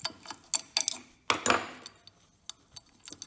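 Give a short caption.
Small irregular metal clicks and taps from a socket turning out the bolts of the oil pump pickup tube on a Honda CBX 1000 engine case.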